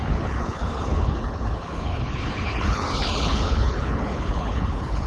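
Wind buffeting the phone's microphone on the open top deck of a moving sightseeing bus, over a steady low rumble of the bus engine and road noise. A hiss swells briefly around the middle.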